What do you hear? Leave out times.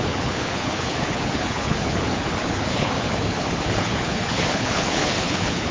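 Heavy ocean surf breaking on a rocky shore: a constant rush of whitewater.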